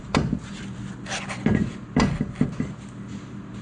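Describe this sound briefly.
Knocks and scrapes of a mud-tyred wheel being lifted and worked onto the hub studs of a Kawasaki Mule Pro FXT side-by-side.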